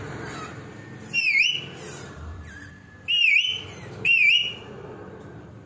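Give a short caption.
Rose-ringed parakeet (Indian ringneck) calling.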